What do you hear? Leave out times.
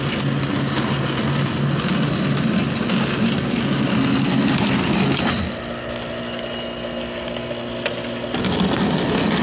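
Model trains and motorized Christmas village pieces running, a steady mechanical whir and clatter.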